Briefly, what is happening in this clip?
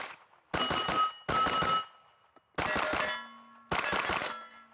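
Suppressed 9mm Stribog SP9A3G roller-delayed carbine fired in several quick strings of shots. Steel targets clang and ring on after the hits.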